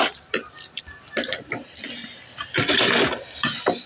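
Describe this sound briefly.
Spoons and forks clinking and scraping on plates and a steel food container while people serve themselves and eat.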